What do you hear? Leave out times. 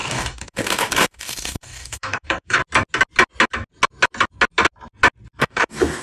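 Plastic wrapping crinkling and rustling as packaged items are pulled out and unwrapped.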